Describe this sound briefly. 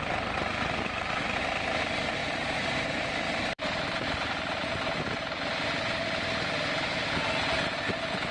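Band sawmill running with a steady engine drone as it saws an old acacia beam.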